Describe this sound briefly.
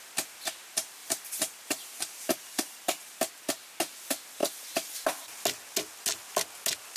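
Pestle pounding red chillies and garlic in a wooden mortar.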